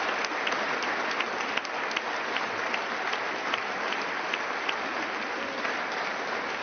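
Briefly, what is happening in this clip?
A large audience applauding steadily, a dense wash of clapping with sharper single claps standing out, sustained without a break.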